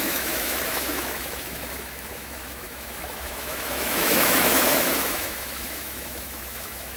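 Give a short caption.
Ocean waves breaking on a shore.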